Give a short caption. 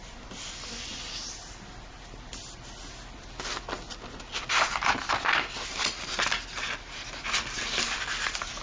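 A sheet of paper being folded by hand on a tabletop: irregular rustling and scraping as the paper slides and its creases are pressed flat, with scattered sharp taps and clicks.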